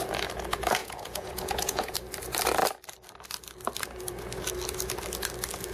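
Tape being peeled off a clear plastic deli cup and its snap-on lid worked loose: a run of crinkles, crackles and sharp clicks, with a loud snap about half a second in and a brief crackle near the middle.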